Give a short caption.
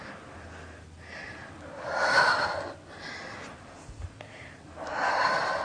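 A woman breathing hard from exertion during push-ups.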